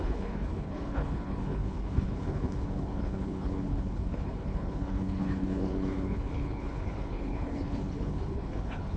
Soundscapes > Urban
A recording from Bloomsbury Square gardens, London. Day time.